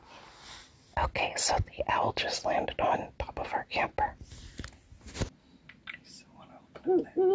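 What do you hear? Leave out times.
Hushed whispering.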